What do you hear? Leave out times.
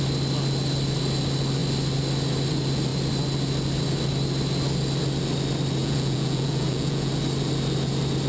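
Light helicopter in cruising flight, heard inside the cabin: the engine and rotors make a loud, steady drone with a strong constant low hum.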